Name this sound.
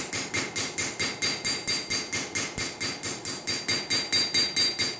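hammer on anvil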